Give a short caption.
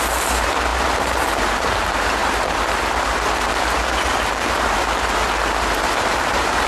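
Steady rain falling on the fabric roof of a tent shelter, heard from underneath it: a dense, even hiss that does not let up.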